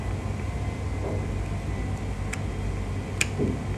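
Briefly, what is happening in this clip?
Light, irregular clicks and taps of a pointed metal tool touching the pins and parts of a laptop motherboard, over a steady low hum.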